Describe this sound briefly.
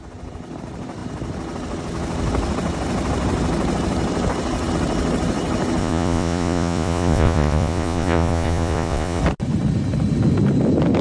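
Helicopter engine and rotor running steadily, heard from inside the aircraft as a hum of evenly spaced tones.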